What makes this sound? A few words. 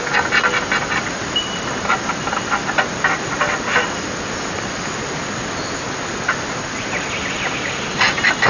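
ferro rod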